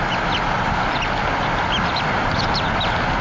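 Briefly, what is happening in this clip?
Newly hatched bald eagle chick peeping.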